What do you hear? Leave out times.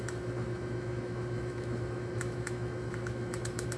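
A rat gnawing and crunching hard blue rodenticide bait pellets, with quick sharp clicks coming in irregular short clusters. A steady low hum runs underneath.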